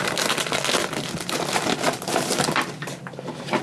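Paper and packaging crinkling and rustling as a folded paper brochure is handled and drawn out of a toy's box. It is a dense run of crackles that thins out in the last second.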